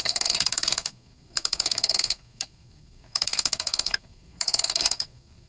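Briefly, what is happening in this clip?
Wind-up clock being wound.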